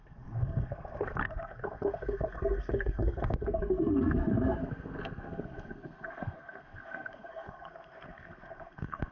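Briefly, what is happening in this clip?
Muffled underwater sound picked up on a diving camera: irregular gurgling and bubbling swells with a few sharp knocks and clicks from handling, over faint steady hum tones.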